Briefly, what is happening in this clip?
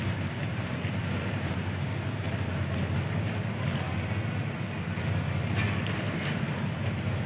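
Heavy rain falling, over a steady low rumble.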